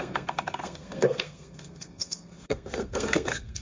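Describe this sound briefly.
A plastic face-mask tube being handled and opened.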